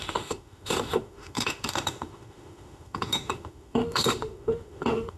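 Triumph Tiger Cub alloy cylinder head and chrome pushrod tube clinking and tapping against the cylinder barrel as they are fitted together: a string of short metallic clinks in half a dozen small clusters.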